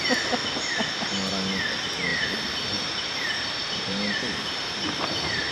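Tropical forest insects shrilling steadily in a high-pitched chorus, with a short falling chirp repeating about twice a second.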